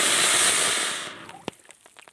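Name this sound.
firework fountain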